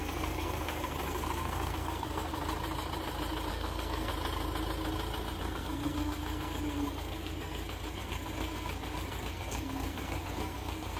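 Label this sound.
tractor engine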